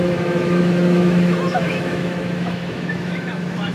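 Steady vehicle drone at freeway speed, heard from inside a car: a low hum holding one pitch over road noise. It is strongest in the first second and a half and eases off slightly after.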